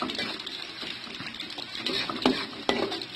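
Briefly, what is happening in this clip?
Sliced shallots and garlic sizzling in hot oil in a wok, with steady frying hiss. A spatula scrapes and knocks against the metal pan many times as the aromatics are stirred.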